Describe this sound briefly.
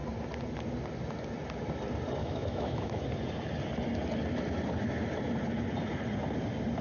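Class 207 'Thumper' diesel-electric multiple unit running past, its English Electric four-cylinder diesel engine giving a steady low throb.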